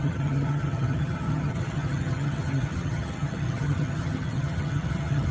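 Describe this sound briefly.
Prawns simmering in a frying pan under a steady low hum.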